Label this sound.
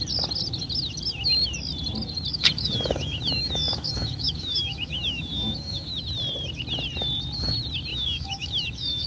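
nestling birds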